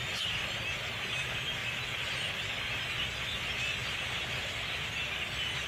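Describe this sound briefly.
A huge swarming flock of small dark birds calling all at once, a dense, steady wash of high chatter.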